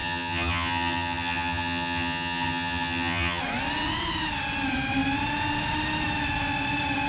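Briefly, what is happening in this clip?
GEPRC CineLog35 cinewhoop's brushless motors and ducted 3.5-inch propellers whining steadily in flight.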